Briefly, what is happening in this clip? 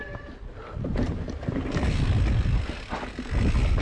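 Wind buffeting the camera microphone and mountain-bike tyres rolling over a dirt trail, with the bike rattling over bumps; the noise rises and falls with the riding.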